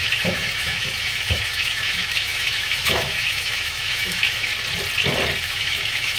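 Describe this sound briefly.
Two beef steaks frying in a pan: a steady sizzle with scattered pops of spitting fat.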